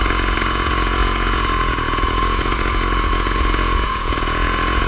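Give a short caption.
Trials motorcycle engine running at low revs while the bike is ridden along a rough dirt trail, its pitch rising and falling again and again with the throttle.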